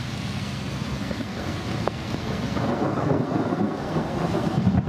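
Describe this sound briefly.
Heavy rain pouring onto a flooded street, a steady hiss over a low hum.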